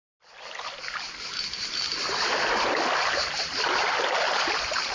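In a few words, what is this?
water splashing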